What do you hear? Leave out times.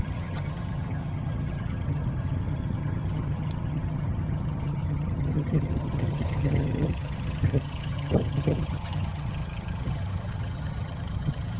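Takeuchi TB016 mini excavator's three-cylinder Yanmar diesel idling steadily.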